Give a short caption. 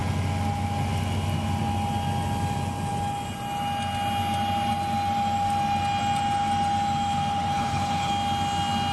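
John Deere 6920 tractor's six-cylinder diesel engine running steadily under load while pulling an air seeder.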